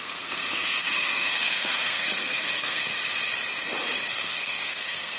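Raw bone-in beef rib steak sizzling steadily on a hot charcoal grill grate, with a few faint pops.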